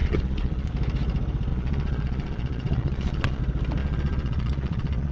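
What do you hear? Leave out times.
Boat's outboard motor idling steadily with an even low pulse, with a few light clicks and taps from handling a fiberglass pole in the boat.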